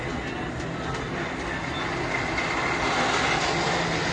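Steady mechanical rumble and din of a fairground heard from a turning Ferris wheel, growing a little louder about halfway through.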